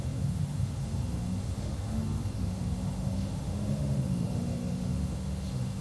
Wlodzimierz Puchalski was a polish pioneer of nature photography and popular science and nature films. Recording was made in front of his summer house in the village Morusy (Northeastern Poland) where he made several films about the animals of Narew and Biebrza rivers.
15 July 2017, 13:05